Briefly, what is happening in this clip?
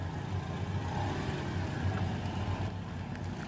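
Engine of a propane-powered Cat forklift running as it drives, steady.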